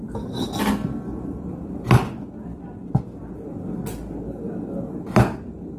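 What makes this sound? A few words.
kitchen knife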